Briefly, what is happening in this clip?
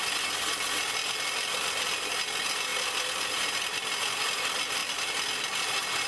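Benchtop belt-and-disc sander switched on and running steadily, with PVC pipe fittings pressed against the moving abrasive belt to square and smooth their cut ends.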